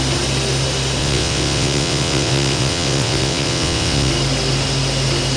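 Atlas Copco XAS 1800 portable air compressor's diesel engine running steadily at about 1,300 rpm after its warm-up, a constant drone.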